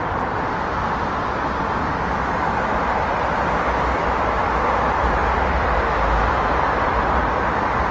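Steady outdoor street ambience: an even wash of noise over a low traffic rumble that grows a little stronger past the middle.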